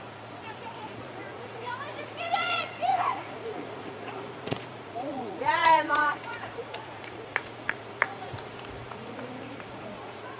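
Shouting voices on a soccer field, with two louder calls about three and six seconds in, and a few sharp knocks in the second half, over a low steady hum.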